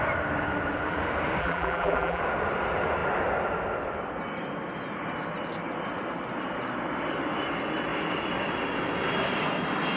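Jet engines of a Boeing 777-200ER running as it rolls out on the runway after touchdown. About three and a half seconds in, this gives way to the Pratt & Whitney engines of an Airbus A330-200 on final approach, their whine climbing higher and then falling in pitch near the end as it passes over the threshold.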